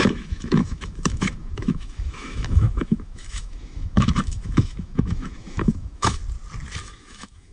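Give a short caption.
A small plastic box with a green clip-on lid being handled by hand: crinkling and rustling of plastic and its contents, with frequent sharp clicks and knocks as the lid and box are worked.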